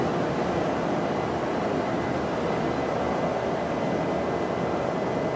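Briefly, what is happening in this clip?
Steady industrial machinery noise from a robotic board-feeding line: a continuous even rush with a faint steady high whine, unchanging while the robot moves the board.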